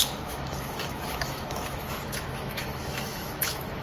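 A person chewing a mouthful of biryani close to the microphone: irregular wet mouth clicks and smacks, over a steady low hum.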